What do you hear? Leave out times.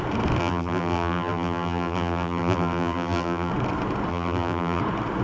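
Steady engine and road noise of a car driving, heard from inside the car, with faint light ticks over it.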